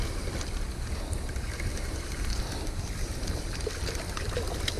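Wind buffeting the microphone, a steady low rumble, with a few faint light ticks over it while a fish is reeled in on a spinning rod.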